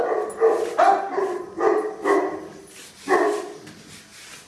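Dog barking repeatedly: about six short, pitched barks, unevenly spaced, ending about three and a half seconds in.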